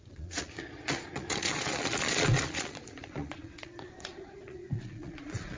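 Clear plastic zip bags holding folded linens crinkling as they are handled, in irregular bursts that are loudest about one and a half seconds in.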